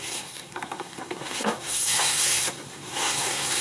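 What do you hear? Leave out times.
Mannington Restoration Collection laminate planks rubbing and scraping on foam underlayment as they are angled and pressed into place.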